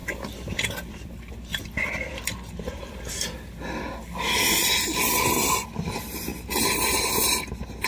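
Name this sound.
eating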